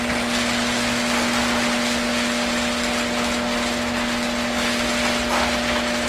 The garage door being open and close.
close, Garage, door, open